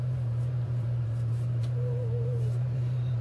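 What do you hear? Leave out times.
Steady low hum with no change in level.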